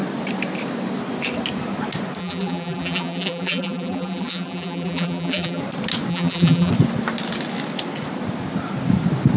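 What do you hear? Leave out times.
Scattered small clicks and taps from objects being handled, over a steady low hum.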